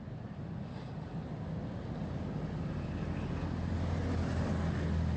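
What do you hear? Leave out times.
A motor vehicle passing.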